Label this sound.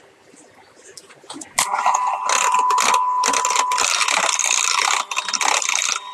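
hand mixer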